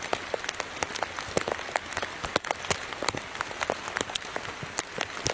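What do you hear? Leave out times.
Heavy rain falling steadily, a dense hiss full of sharp drop hits.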